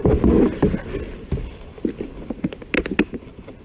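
Knocks and thumps of gear and feet against a plastic fishing kayak's hull as the angler shifts around in it: a cluster of bumps in the first second, scattered smaller knocks, then two sharp clicks a little after three seconds in.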